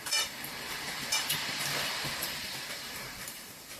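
Chopsticks clicking against a ceramic plate while crab and shrimp are picked apart: one sharp click about a third of a second in and a lighter one about a second later.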